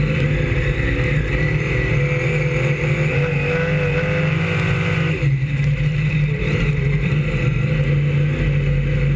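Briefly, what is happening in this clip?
BriSCA F1 stock car's V8 engine heard on board at racing speed.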